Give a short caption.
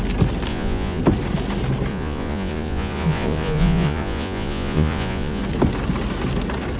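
Steady hiss and low rumble heard from inside a vehicle on a wet road in the rain.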